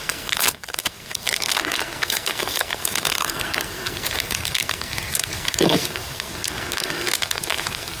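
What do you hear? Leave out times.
Plastic bag crinkling and rustling in irregular bursts as it is handled and opened by hand.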